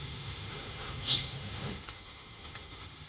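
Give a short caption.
An insect chirps in short repeated trains, with a few knocks as a steel motorcycle brake disc and a C-clamp are handled on a wooden bench.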